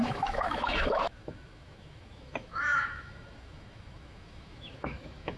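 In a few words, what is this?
bird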